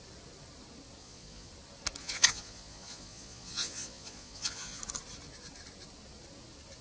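Domestic cat licking the fur of its belly while grooming: short, scratchy rasps of the tongue in a few brief clusters, starting about two seconds in, then twice more, against a quiet room.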